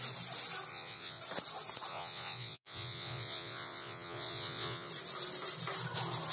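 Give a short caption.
Sandpaper rubbed back and forth by hand on the wooden edge of a dining table before polishing: a scratchy rubbing in quick strokes.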